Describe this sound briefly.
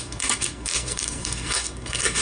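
Cardstock paper flower being handled, its snipped petals bent and curled inward: an irregular run of small paper crackles and clicks.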